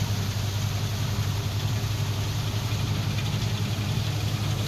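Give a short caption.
Deutz-Fahr 4055 tractor's diesel engine running steadily under load while driving a Jagatjit straw reaper through the stubble.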